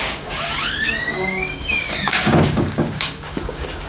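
Several high-pitched squeaks that glide up and down in pitch, then a sharp knock a little over two seconds in.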